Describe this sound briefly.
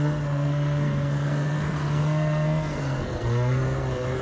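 Yamaha Enticer 340 snowmobile's two-stroke engine running hard at high revs, its pitch held mostly steady.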